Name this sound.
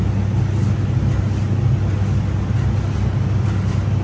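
bread oven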